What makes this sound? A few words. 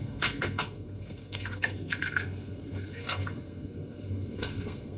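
egg cracking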